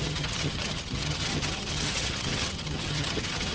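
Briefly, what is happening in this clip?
Heavy rain pouring steadily in a thunderstorm.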